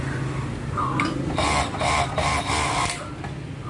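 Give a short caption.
Four-thread overlock (serger) sewing a test seam on stretch fabric after its thread tensions have been adjusted.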